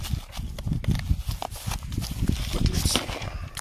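Irregular rustling, scraping and knocking handling noise close to the microphone as fingers rub over a nylon plate carrier cover and the camera is moved.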